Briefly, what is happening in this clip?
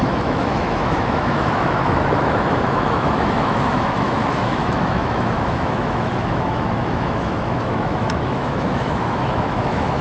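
Steady street noise of road traffic mixed with the hubbub of people walking by.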